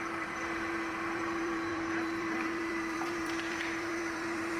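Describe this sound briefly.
Stainless-steel industrial drum vacuum cleaner running steadily with a constant motor whine.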